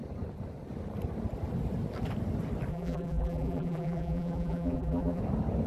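Low rumble of city street traffic that drops away at the start and then slowly builds again.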